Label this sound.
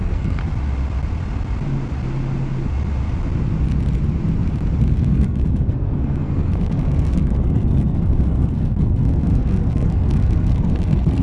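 car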